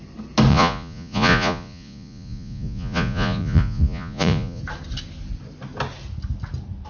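Mechanical clicks and clunks from a Sanwa 4002 receiver-cassette deck's keys and spring-loaded cassette door, several sharp ones close together in the first two seconds, followed by lighter plastic clicks and rattles as the cassette is handled and lifted out.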